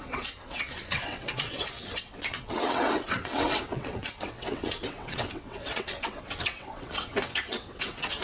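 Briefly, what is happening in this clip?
A person eating hurriedly: a dense, irregular run of chewing and smacking sounds, with clinks of tableware.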